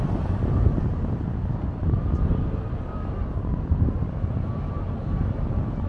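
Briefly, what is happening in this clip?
Street traffic on a busy city street: a steady rumble of vehicles.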